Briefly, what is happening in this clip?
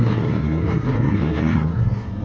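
Trophy truck engines revving hard, the pitch sweeping up and down again and again as the trucks accelerate past, with voices in the background.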